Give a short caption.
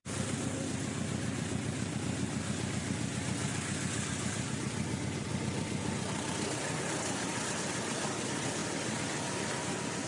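Diesel train running along the track, a steady engine rumble mixed with rail noise.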